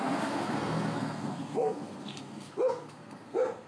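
An SUV drives past close by, its tyre and engine noise swelling and fading over the first two seconds. Then a dog barks three times, short sharp barks about a second apart, the last two the loudest.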